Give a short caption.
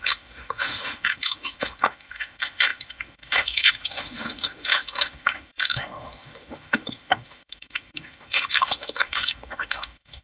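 Close-up chewing of chicken in mumbo sauce with fries: a steady run of short, sharp mouth clicks at an uneven pace, with brief pauses between bites.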